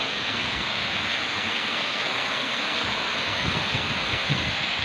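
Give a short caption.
Water pouring in a wide sheet over a concrete weir and splashing into the pool below: a loud, steady rushing.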